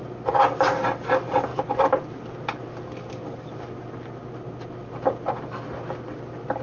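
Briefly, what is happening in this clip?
Fingers pressing and packing potting soil down around herb cuttings, so no air is left: irregular short scratchy rubbing sounds with pauses between them.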